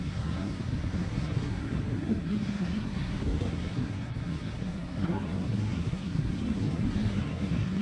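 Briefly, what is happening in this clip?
Wind buffeting the microphone with water slapping and splashing against a windsurf board as it sails through chop.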